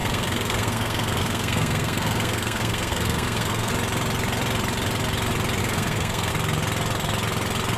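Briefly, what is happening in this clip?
Motorboat engine running steadily at towing speed, close by, over a continuous rush of wake water.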